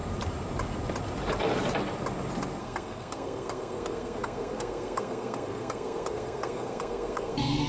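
Car turn-signal relay ticking steadily in the cabin, about three ticks a second, over low engine and road rumble, with a brief whoosh about one and a half seconds in. Near the end the ticking stops abruptly and gives way to steady tones over a loud low hum.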